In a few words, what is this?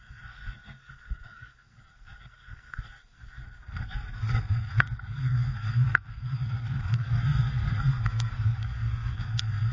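wind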